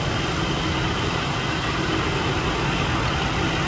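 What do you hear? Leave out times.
Kubota ZR7130 combine harvester running steadily as it cuts lodged, flattened rice: a continuous drone of engine and threshing machinery that grows gradually louder.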